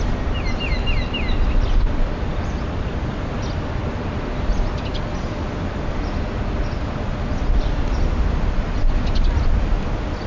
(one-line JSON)
{"title": "Bowen Ave, Auckland 1010", "date": "2010-09-30 14:37:00", "description": "Birds birds birds...", "latitude": "-36.85", "longitude": "174.77", "altitude": "1", "timezone": "Pacific/Auckland"}